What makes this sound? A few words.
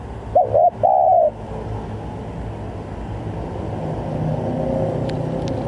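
dove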